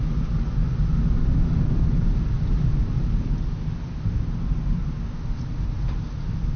Luttons, UK - thunderstorm adjacent ...
thunderstorm adjacent ... xlr sass to zoom h5 ... background noise ... traffic ...